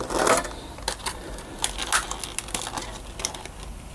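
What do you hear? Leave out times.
Clear plastic blister packaging from a Pokémon tin being handled: scattered light crinkles and clicks.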